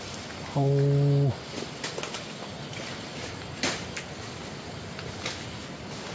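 Scattered crackles and snaps of dry leaves and twigs, with a louder rustling crunch near the end as someone pushes through forest undergrowth; a man's long drawn-out "oh" about half a second in.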